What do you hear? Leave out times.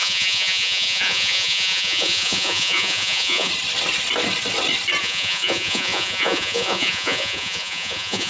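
Freshly added sliced onions sizzling in hot oil in a metal pot, with a ladle scraping and clinking against the pot as they are stirred.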